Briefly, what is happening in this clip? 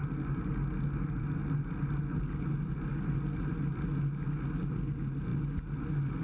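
Steady rush of wind over a bicycle-mounted camera's microphone, with road and tyre noise, from a road bike riding at about 22 mph.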